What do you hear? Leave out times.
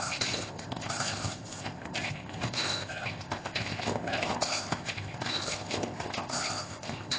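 Marbles rolling and clattering down a wooden marble run, mostly around its plywood spiral track: a continuous rattle of rolling with many quick clicks and clinks.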